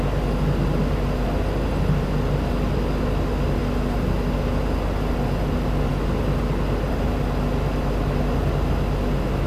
Sound effects > Objects / House appliances
Subject : A portable home dehumidifier OLS12-009-1 by Finether. Date YMD : 2025 06 05 Location : Albi France Indoors. Hardware : Tascam FR-AV2, Two Rode NT5. Left/mic 1 = 2cm away front facing. Right/Mic 2 = 30cm away rear facing. Weather : Processing : Volume adjusted independently. Phase inverted one microphone. You may also want to play around solo-ing one channel, or mixing both into a mono sound.
220v, 50hz-electrisity, Dehumidifier, Finether, FR-AV2, home-appliance, indoors, NT5, OLS12-009-1, Rode, Start-Finish, Tascam, ventilation